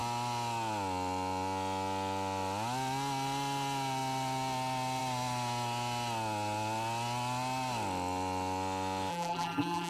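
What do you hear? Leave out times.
Small two-stroke chainsaw running at full throttle while cutting through a log, its engine note dipping in pitch as it bogs under load several times.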